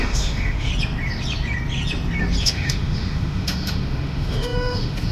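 Small birds chirping in quick, high notes through the first half, with a few sharp clicks around the middle, then a single short meow about four and a half seconds in.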